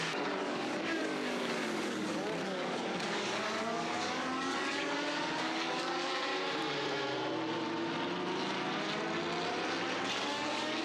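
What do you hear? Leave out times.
Jaguar XJR-8/XJR-9 Group C race cars' naturally aspirated 7.0-litre V12 engines at full throttle, several cars in turn. The engine notes climb in pitch, break at each gear change and climb again, and fall away as the cars pass by.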